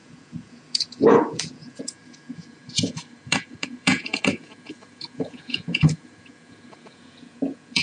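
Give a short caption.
Sharp clicks and taps of a screwdriver working at the platter clamp on a laptop hard drive's spindle.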